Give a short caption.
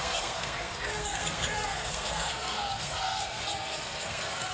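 Arena crowd noise during a basketball game, with a basketball bouncing on the hardwood court.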